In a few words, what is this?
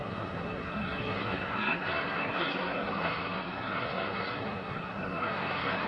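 jet engine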